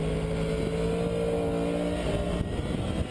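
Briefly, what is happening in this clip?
2009 Yamaha R1's crossplane inline-four engine running at track speed, heard from a camera on the bike with constant wind rush.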